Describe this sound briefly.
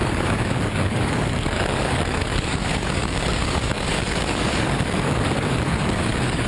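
BMW F 800 GS parallel-twin motorcycle riding on a gravel road: steady, loud wind noise on the microphone, with the engine and the tyres on gravel beneath it.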